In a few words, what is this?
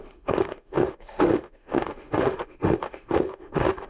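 ice chewing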